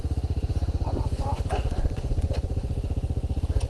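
Dirt bike's single-cylinder four-stroke engine idling with an even, rapid pulse, then cutting off abruptly at the very end.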